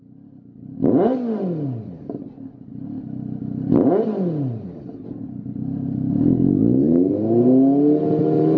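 Honda CB1300's inline-four engine through a Lextek XP10 aftermarket silencer, revved on the stand: two quick throttle blips that rise and fall, then a slower climb in revs held high near the end.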